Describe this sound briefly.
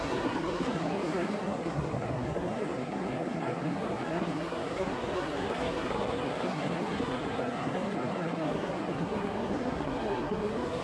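Steady rushing of river rapids around an inflatable pontoon boat, with wind buffeting the microphone.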